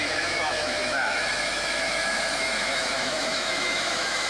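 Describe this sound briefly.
Jet engine of a jet-powered school bus running with a steady roar and a steady high whine as the bus makes its rolling start.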